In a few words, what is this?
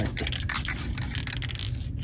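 spray can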